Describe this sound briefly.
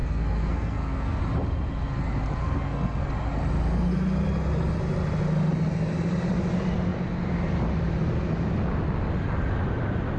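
John Deere 8430 tractor's six-cylinder turbodiesel engine running steadily as the tractor drives along the road.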